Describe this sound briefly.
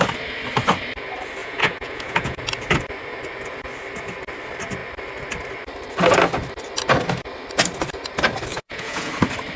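Items being restocked into a fridge: an irregular run of sharp taps, clicks and clatters as clear plastic organizer bins, plastic water bottles, cans and juice boxes are set down and slid into place, over a low steady hiss.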